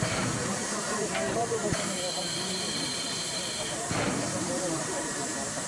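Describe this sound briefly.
Carriages of a steam-hauled train rolling past on the rails with a steady rumble.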